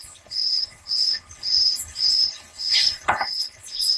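A cricket chirping steadily, about two short high chirps a second. About three seconds in comes a single sharp clink of a metal spoon against the jar or bowl.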